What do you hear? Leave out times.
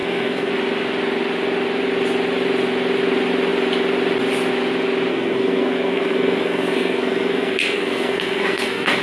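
A steady mechanical hum, with a few short clicks or taps.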